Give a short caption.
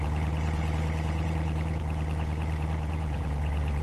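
Callaway SC757 Corvette Z06's supercharged 6.2-litre V8 idling through its quad exhaust.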